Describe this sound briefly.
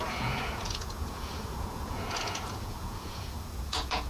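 Torque wrench clicking as it tightens a cylinder head bolt on a Ford 3.0 L pushrod V6, in the 41 foot-pound pass of the head-bolt sequence. Light scattered ticks come first.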